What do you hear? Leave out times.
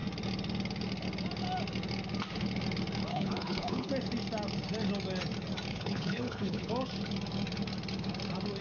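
A portable fire pump engine runs.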